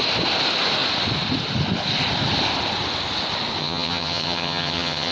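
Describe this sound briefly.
Small sea waves breaking and washing up on a sandy beach, a steady surf hiss, with wind rumbling on the microphone.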